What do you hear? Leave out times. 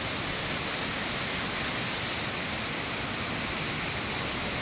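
Waterfall rushing: a loud, steady hiss of falling water.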